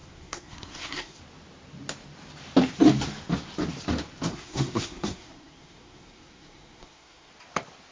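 Light handling sounds on a tabletop: a quick run of small taps and paper rustles from about three seconds in to about five and a half seconds, and one more click near the end, as paper templates are handled over a clay slab.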